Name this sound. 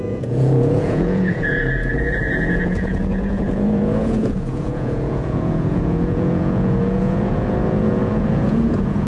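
car engine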